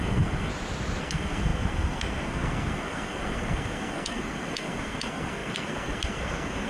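Piezo igniter on a Jetboil camp stove clicking as it is worked to light the burner: two single clicks, then five more in a row, about two a second.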